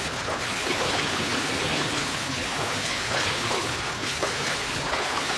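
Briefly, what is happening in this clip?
Water splashing and churning from a swimmer's strokes in a pool, growing closer, over a steady low hum.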